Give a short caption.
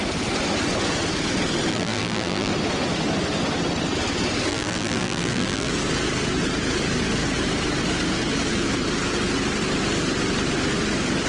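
Small engine of a motorized snow towing unit running steadily as it pulls a loaded sled across the ice.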